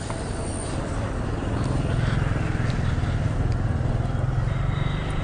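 Motor vehicle engine running steadily, a low hum that grows slightly louder about two seconds in.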